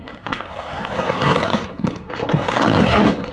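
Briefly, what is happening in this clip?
Packing material crinkling and rustling in irregular bursts as it is pulled out of a cardboard box.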